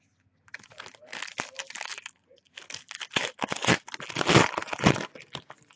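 Foil wrapper of a Panini Certified NFL trading card pack being torn open and crinkled by hand. It comes as a run of crackling bursts, loudest about two and a half to four and a half seconds in, then tapering off as the cards come out.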